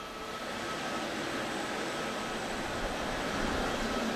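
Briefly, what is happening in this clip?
GE90 jet engines of a Japan Airlines Boeing 777-300ER at taxi power: a steady whine with several high tones.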